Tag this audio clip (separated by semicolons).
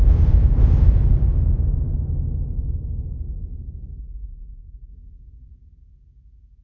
Submarine; Deep